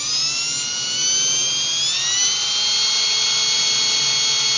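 Cordless drill with a 3/16-inch bit drilling a hole through the truck cab's sheet metal: a steady high motor whine that rises in pitch over the first two seconds, then holds level.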